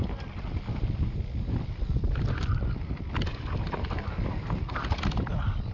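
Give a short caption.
Mountain bike tyres rumbling over a stony, rutted track, with wind buffeting the camera microphone.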